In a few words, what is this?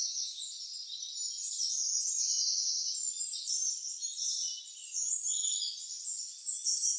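birds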